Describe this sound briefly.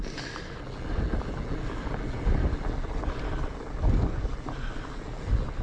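Fat bike rolling fast down a leaf-covered dirt trail, heard from a helmet-mounted camera: wind rushing over the microphone, tyre rumble and knocks as the bike rattles over roots and bumps.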